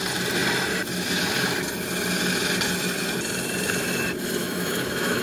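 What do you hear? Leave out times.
Wood lathe spinning a large wooden blank while a hand-held turning tool cuts its outside, throwing long shavings: a continuous rough, hissing cut over the lathe's steady motor hum.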